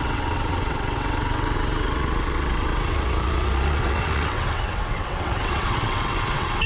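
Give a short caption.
Hero XPulse 200 single-cylinder motorcycle engine running while riding, with wind and road noise.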